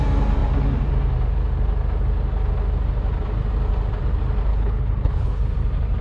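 Heavy truck engine running with a steady low drone and road noise, with a brief hiss about four and a half seconds in.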